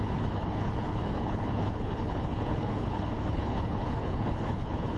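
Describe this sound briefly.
Steady drone inside the cockpit of a T-10M light aircraft in flight: the engine and propeller running at a constant speed under a wash of airflow noise, unchanging throughout.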